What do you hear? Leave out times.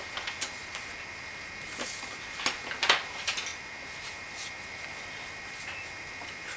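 A few scattered small clicks and knocks.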